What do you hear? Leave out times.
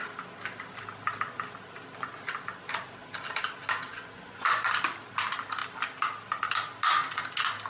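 Irregular plastic clicks, taps and knocks as a small plastic toy car is handled and its screws are worked out with a small screwdriver, with plastic remote controls shifted about on a table.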